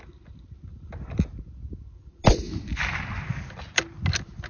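A single shot from a bolt-action long-range rifle: one sharp crack about two and a half seconds in, followed by a rushing tail that dies away over about a second. Two short sharp clicks come near the end.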